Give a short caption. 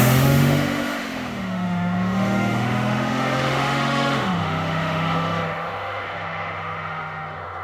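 Nissan Y62 Patrol's 5.6-litre V8 through a 3-inch stainless cat-back exhaust with an oval muffler, the quietest of the Redback sound options: a low idle with a short blip.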